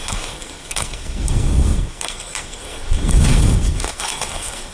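Cardboard trading-card box being handled as its lid flap is lifted open: faint scattered clicks and scrapes of card stock, with soft low bumps twice.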